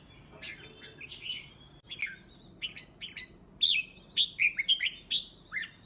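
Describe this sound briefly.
Red-whiskered bulbuls singing against each other: quick, bright phrases of rising and falling whistled notes, one after another with short pauses between them.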